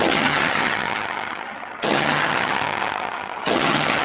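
Three single shots from a Chinese-made Norinco AK-47 rifle: about a second in, then two seconds later, then a second and a half after that. Each crack is followed by a long echo dying away.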